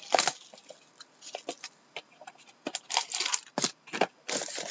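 Plastic shrink wrap being torn and crinkled off sealed trading-card boxes, in short crackly bursts: one just after the start, then a quiet stretch, then a cluster of them from about three seconds in.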